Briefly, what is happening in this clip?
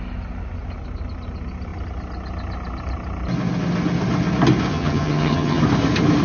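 A Lada Niva's engine pulling slowly through a deep rut on a dirt track, heard from outside as a low rumble.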